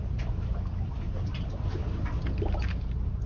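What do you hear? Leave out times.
Steady low rumble throughout.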